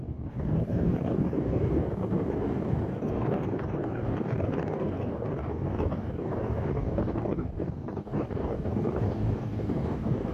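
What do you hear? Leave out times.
Wind buffeting the microphone over the steady running noise of cars at parade-lap pace.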